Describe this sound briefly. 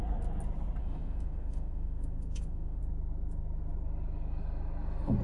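Steady low rumble of a car's engine and tyres heard from inside the moving car, with a scatter of faint light clicks.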